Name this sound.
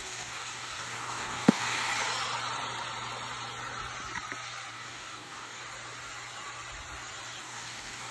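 model train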